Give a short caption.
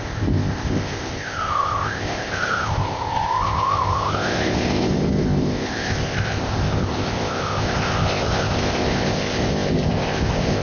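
Wind rushing over a helmet camera's microphone as a parachute canopy descends to landing.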